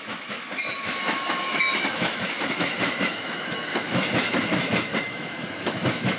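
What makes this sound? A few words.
passenger train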